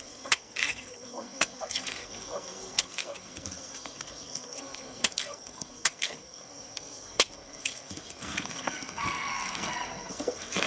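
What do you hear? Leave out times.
A knife slicing peeled tubers, with sparse sharp clicks, over a steady high insect drone.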